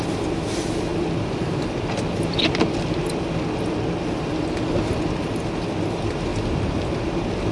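Car driving on compact snow and ice: a steady engine drone over tyre and road noise.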